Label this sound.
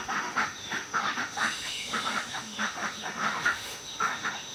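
chicken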